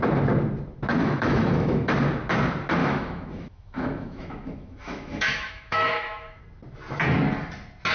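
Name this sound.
hammer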